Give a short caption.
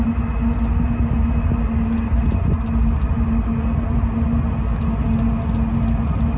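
CP ES44AC diesel locomotives, GE's twelve-cylinder engines, leading an intermodal train with a steady engine hum that grows louder as the train approaches.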